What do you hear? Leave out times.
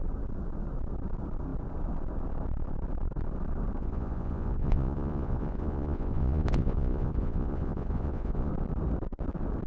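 Car driving at road speed, heard from inside the cabin: loud, steady road and engine noise with no letup, and a couple of brief clicks.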